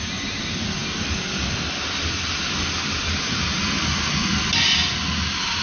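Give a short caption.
Hydraulic scissor-style car lift lowering a Toyota Prius, a steady hiss slowly growing louder.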